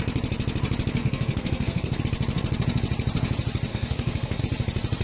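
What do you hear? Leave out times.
Engine-driven circular sawmill running steadily, its motor chugging in fast, even pulses while the large blade saws through a mahogany log with a high, continuous hiss.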